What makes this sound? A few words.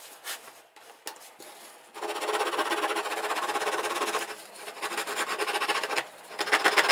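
scroll saw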